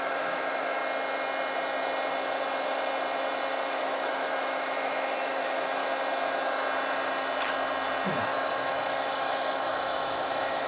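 Handheld heat gun running steadily: an even blowing hiss with a steady motor whine. A single sharp click comes about seven and a half seconds in.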